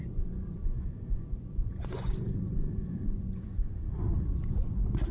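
Hooked snook splashing at the water's surface beside the boat as it fights the line, twice: about one and a half seconds in and near the end. A steady low rumble of wind on the microphone runs underneath.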